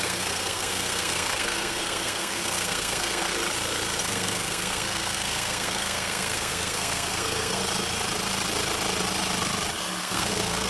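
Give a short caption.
An engine running steadily.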